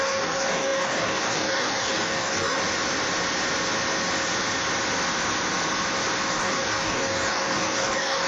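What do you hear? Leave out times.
Loud, steady noise of large V-type marine diesel engines running in a ship's engine room, with a faint steady whine over it.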